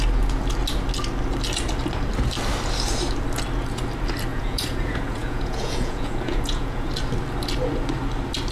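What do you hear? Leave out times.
Close-up eating sounds of people chewing chicken curry and rice eaten by hand: wet chewing with many short mouth clicks and smacks.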